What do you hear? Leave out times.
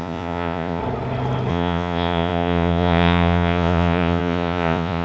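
Supermarine Spitfire's V12 piston engine droning as it flies past overhead.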